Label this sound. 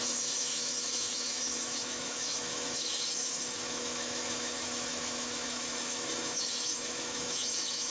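lathe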